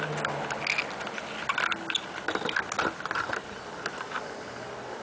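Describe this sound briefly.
Camera handling noise.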